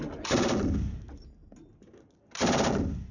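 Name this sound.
machine gun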